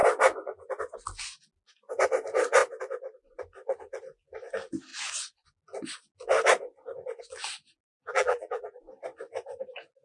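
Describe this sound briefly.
Fountain pen nib scratching across notebook paper in short, irregular strokes, with brief pauses between words.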